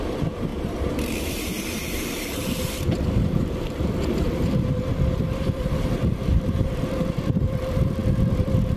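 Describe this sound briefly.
Motorcycle engine running steadily while riding, over a low rushing noise.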